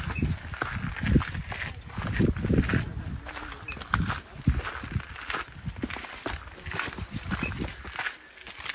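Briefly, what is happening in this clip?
Footsteps crunching on gravel and granite rock as people walk along a rocky trail, a steady run of short scuffs.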